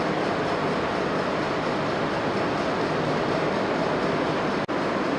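Steady, even rushing noise with no distinct events, briefly cut off about four and a half seconds in.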